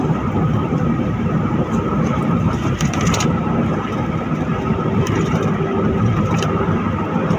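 Steady road and engine drone heard inside a moving vehicle at highway speed, with a faint steady whine above it and a few light ticks and rattles.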